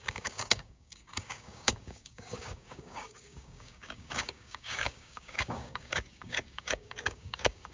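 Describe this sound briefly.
Hoof knife paring the sole and frog of a horse's hoof: a quick, irregular run of short scraping, crackling cuts through the horn.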